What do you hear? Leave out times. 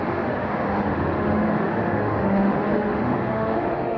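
City bus driving, its engine and drivetrain whine rising and falling in pitch several times as it speeds up and slows down, over a steady road rumble.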